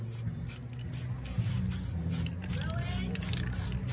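Aerosol spray paint can hissing in short bursts, over the low, steady hum of a vehicle engine running.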